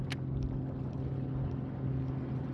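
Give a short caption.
Steady low hum of a boat motor running on the water, holding one even pitch.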